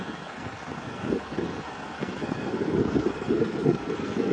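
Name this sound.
wind noise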